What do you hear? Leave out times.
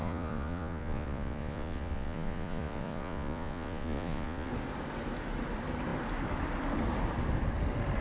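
Wind buffeting the microphone of a handlebar-mounted camera on a moving bicycle, a steady low rumble.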